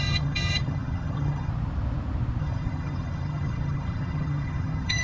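TireLinc TPMS alert indicator beeping: two short beeps about half a second apart, then near the end a slightly longer beep, its buzzer confirming that it has paired with the repeater. A steady low rumble runs underneath.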